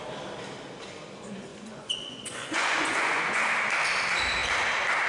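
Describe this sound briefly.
Table tennis balls pinging sharply now and then in a large, echoing sports hall, among voices.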